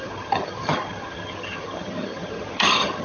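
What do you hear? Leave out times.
A spatula stirring thin besan batter in a kadhai.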